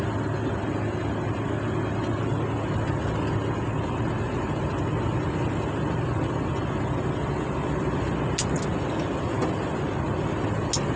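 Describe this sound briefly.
Truck engine drone and road noise heard inside the cab while driving along at a steady speed.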